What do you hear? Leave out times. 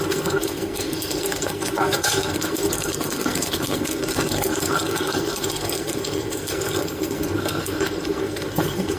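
Thick masala gravy simmering and bubbling in a steel pot over a steady low hum.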